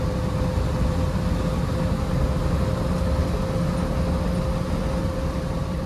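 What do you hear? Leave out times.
Inside the cabin of a 1986 Jeep Grand Wagoneer cruising at highway speed: a steady, loud low rumble of wind, road and engine noise with a faint constant hum. It is a little loud because the back window is open.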